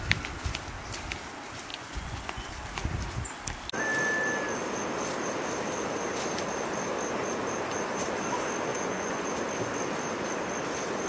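Irregular low thumps of footsteps on a dry dirt path. About three and a half seconds in, the sound changes abruptly to a steady outdoor hiss with an insect trilling high in rapid, even pulses.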